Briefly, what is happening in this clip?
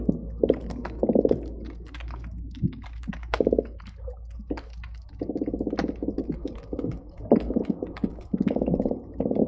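Croakers calling underwater, heard through a hydrophone.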